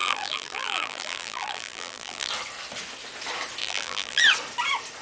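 A litter of five-week-old pug puppies whimpering and yipping, many short high calls overlapping one another, with a run of louder, sharper squeals near the end.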